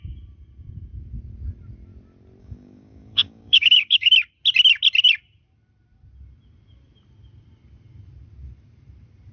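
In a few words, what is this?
bulbul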